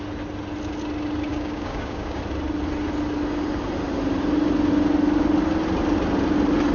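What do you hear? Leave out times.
English Electric Class 37 diesel locomotive approaching and passing at low speed.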